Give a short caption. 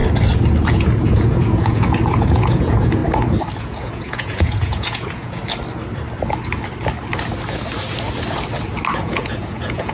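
Samoyed eating soft fresh dog food from a stainless steel bowl: faint chewing and mouth smacking, with scattered small clicks.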